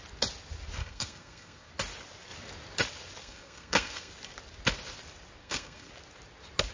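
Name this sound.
hoe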